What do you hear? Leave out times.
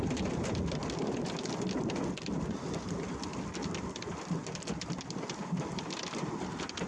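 Heavy rain falling steadily in a thunderstorm.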